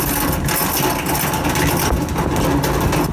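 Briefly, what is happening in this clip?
Wind buffeting the microphone: a loud, rough rumble that rises and falls in gusts.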